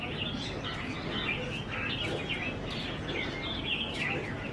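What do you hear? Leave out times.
A flock of red-whiskered bulbuls chirping and chattering without pause, many short, high calls overlapping.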